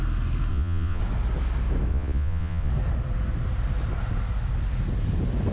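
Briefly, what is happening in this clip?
Armored vehicle diesel engine running as a steady low drone.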